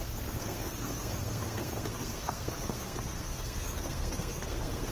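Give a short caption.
Steady high-pitched drone of cicadas in the trees, with a few faint sharp clicks now and then.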